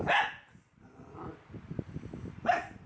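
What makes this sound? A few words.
dog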